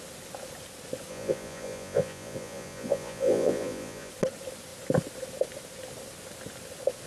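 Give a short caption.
Muffled underwater sound heard from below the surface: a steady low hum with irregular gurgling pops and clicks scattered throughout.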